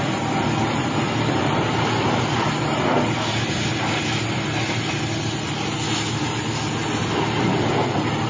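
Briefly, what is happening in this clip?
Pressure washer spraying a high-pressure water jet onto a forklift's metal frame and engine compartment: a loud, steady hiss.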